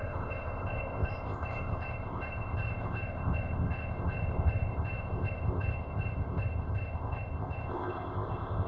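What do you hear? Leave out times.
Level-crossing warning bell ringing as an approaching Union Pacific freight train, led by an EMD SD70M locomotive, sounds its multi-note air horn for the crossing.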